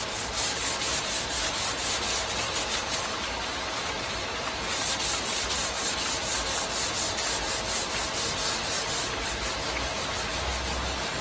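Cloth wiping a rain-wet, rusty steel flat bar in quick repeated back-and-forth strokes.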